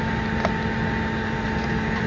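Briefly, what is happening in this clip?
Steady airliner cabin noise: a constant rushing drone with a low hum running through it, and a few faint clicks.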